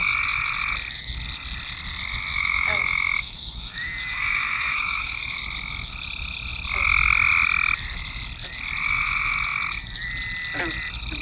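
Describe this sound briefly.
A chorus of frogs calling over and over.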